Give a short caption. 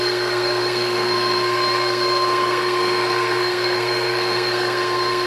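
Horizontal cutting frame on a rose engine lathe.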